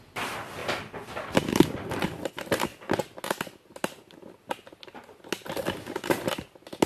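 Handling noise as a camera on a tripod is picked up and repositioned: irregular rustling and clicks, with a sharper knock about a second in.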